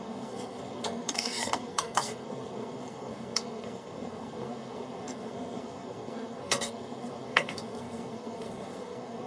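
Kitchen handling while filling ice candy bags: a brief scraping rustle, then a few sharp clinks and clicks of utensils against a steel pot, spread out over several seconds, over a steady low hum.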